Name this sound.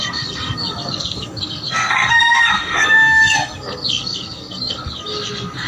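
rooster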